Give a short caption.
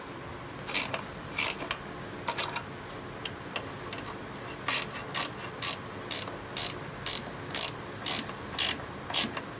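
Quarter-inch drive ratchet clicking faintly as valve cover bolts are tightened down a little at a time.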